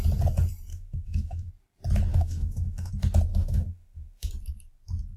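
Typing on a computer keyboard in quick runs of keystrokes, with short pauses about one and a half and three and a half seconds in.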